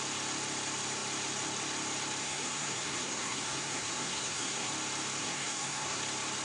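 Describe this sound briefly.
Honda CB400D Super Hawk III's air-cooled parallel-twin engine idling steadily through a nearly straight-piped exhaust.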